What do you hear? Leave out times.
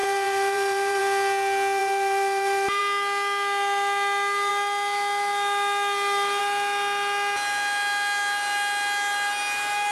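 Electric plunge router with a flush trim bit cutting the edge of a wooden workbench top, its motor running at speed with a steady high whine over the hiss of the cut. The pitch jumps slightly a few times.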